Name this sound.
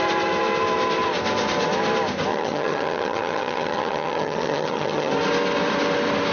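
steam train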